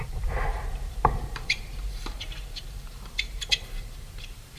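Tennis rally on a hard court: a sharp pop of racket on ball a little over a second in, followed by several lighter ticks from the ball and the players' feet, over a steady low rumble.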